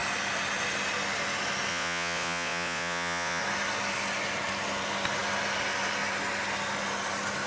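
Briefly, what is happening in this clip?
Samsung 1600W vacuum cleaner running, heard from inside its dust compartment.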